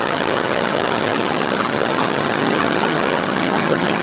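Shallow river current flowing steadily, an even rushing of water with no breaks.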